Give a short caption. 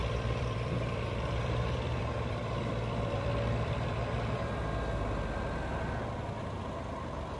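Diesel tractor engines idling and running steadily, a Massey Ferguson 240 among them; the engine note shifts a few times.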